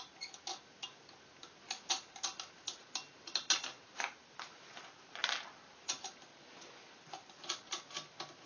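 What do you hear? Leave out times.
Scattered clicks and light taps of small radio parts being handled: a tube-socket board and bare bus wires with tabs, moved about on cardboard.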